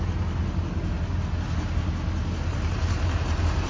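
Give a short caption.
A 2011 GMC Sierra 2500HD's Duramax 6.6-litre V8 turbo-diesel idling steadily, a low, even hum.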